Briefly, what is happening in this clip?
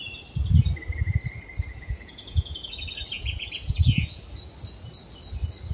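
Several small songbirds singing in woodland: assorted chirps, warbles and trills.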